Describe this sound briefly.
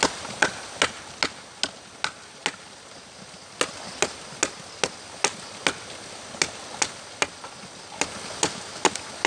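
Wood being chopped with a short bladed tool.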